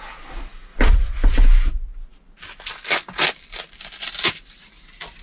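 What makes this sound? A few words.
paper packet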